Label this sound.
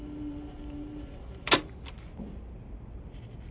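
pencil writing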